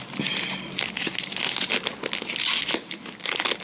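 A foil trading-card pack wrapper being torn open and crinkled by hand: irregular sharp crackles, densest about two and a half seconds in.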